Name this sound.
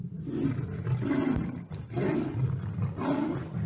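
big cats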